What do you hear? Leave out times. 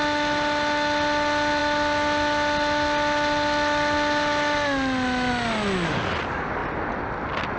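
Model airplane's motor and propeller running at a steady high pitch.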